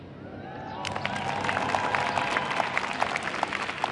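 Crowd applause that starts about half a second in and builds into steady clapping, a response to a line in a speech.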